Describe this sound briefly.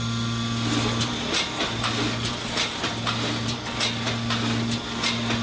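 Bartelt pre-made pouch filler/sealer starting up and running at about a hundred bags a minute, with its mechanical drive, chain and clip conveyor making rapid rhythmic clicking and clacking. Under it runs a steady electric hum that breaks off briefly again and again, along with a thin high whine.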